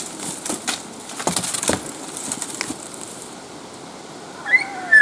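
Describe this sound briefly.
Footsteps crunching and twigs snapping in dry brush.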